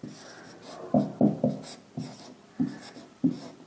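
Marker pen writing on a whiteboard: a string of short separate strokes starting about a second in.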